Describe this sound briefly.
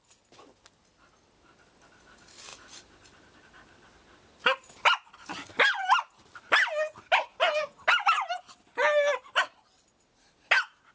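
Hokkaido dog barking and growling in several volleys of sharp barks, aggressive barking aimed at a brown bear's paw held out to it in bear-hunting training.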